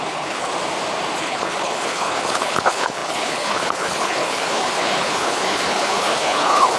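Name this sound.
river rapids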